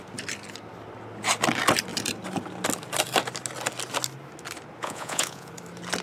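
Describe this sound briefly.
Hands crinkling plastic shrink-wrap and foil trading-card packs, with packs being torn open, in irregular short bursts of crinkling and rustling.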